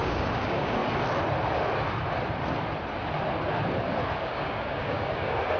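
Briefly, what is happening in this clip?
Eurofighter Typhoon's twin EJ200 turbofan engines.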